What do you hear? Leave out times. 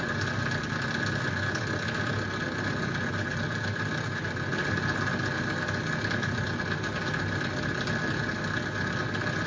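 CNC plate drilling machine's spindle driving an end mill through metal plate.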